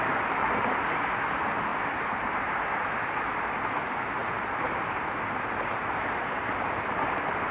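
Steady hiss of road traffic, an unbroken wash of tyre and engine noise with no single vehicle standing out.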